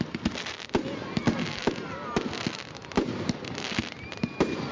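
Aerial firework shells bursting overhead: a rapid, irregular run of sharp bangs, several a second, over a continuous crackle.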